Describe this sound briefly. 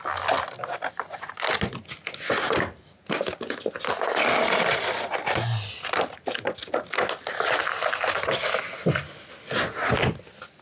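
Old BuildTak adhesive sheet being pulled off a metal 3D printer build plate: the glued backing tears loose in irregular crackling rips, in a run of pulls with short pauses between them.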